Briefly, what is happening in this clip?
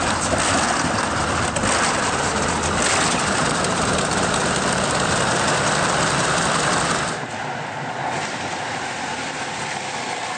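BMW Brutus's 46.9-litre water-cooled BMW V12 aero engine running while stationary, a loud steady rumble broken by about ten sharp cracks.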